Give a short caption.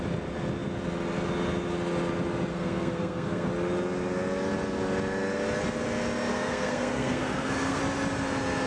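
Snowmobile engine running under way.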